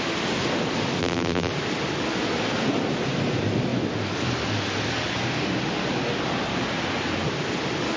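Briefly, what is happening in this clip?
Thunderstorm: a steady, loud rush of rain and wind with a low rumble throughout and no sharp thunder claps.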